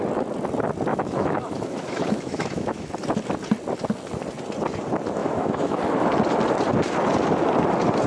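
Mountain bike descending a dirt forest trail: tyres rolling over the dirt and the bike rattling, with frequent sharp clacks. Wind rushes over the helmet camera's microphone, growing louder and steadier from about five and a half seconds in.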